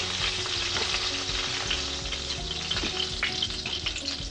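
Hot oil sizzling and crackling in a frying pan where a smoked duck breast has been seared, slowly dying down, with a couple of light clicks.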